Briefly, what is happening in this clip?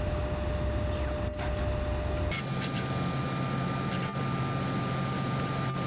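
Steady drone of an airliner's cabin: ventilation and engine hum with a couple of steady tones.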